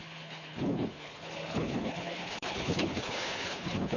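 Citroen C2 rally car's engine running hard with tyre and gravel noise, heard from inside the cabin. The sound swells in surges about once a second and cuts out briefly about two and a half seconds in.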